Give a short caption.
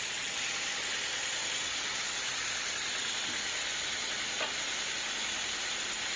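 Band sawmill machinery running steadily, a constant loud mechanical din of the saw and its drive.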